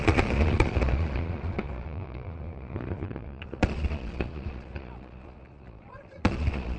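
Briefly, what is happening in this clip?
Aerial display fireworks in a closing barrage.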